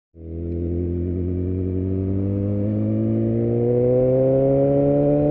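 Motorcycle engine pulling in gear, its pitch rising slowly and steadily as the bike gains speed. It cuts in abruptly after about half a second of silence.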